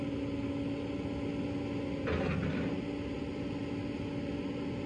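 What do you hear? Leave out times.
Hitachi EX200-3 excavator's six-cylinder Isuzu diesel running steadily with a constant hum while the boom and bucket are worked.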